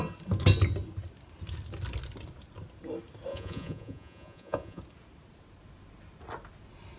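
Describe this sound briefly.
Kitchenware being handled: a stainless steel pot, glass bowls and a knife knocking and clinking at irregular intervals.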